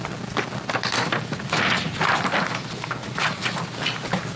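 Papers being handled and shuffled at a desk: a scattered series of short rustles and light knocks with quiet room tone between them.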